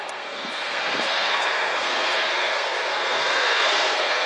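Engine Alliance GP7200 turbofans of an Airbus A380 running as the airliner rolls along the ground. A steady rushing jet noise with a thin high whine grows louder about a second in, then holds.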